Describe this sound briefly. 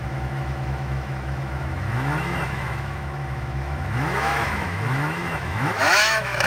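Lamborghini supercar engines idling with a steady low hum and being revved again and again, each rev a quick rise and fall in pitch.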